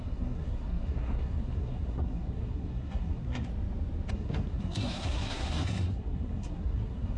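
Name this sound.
cordless drill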